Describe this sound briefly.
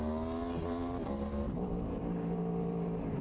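Aprilia Tuono V4 1100's V4 engine under way, loud, its pitch climbing under acceleration and dropping back again and again.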